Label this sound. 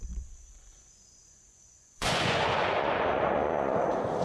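gunshot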